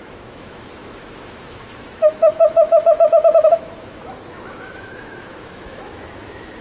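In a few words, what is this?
owl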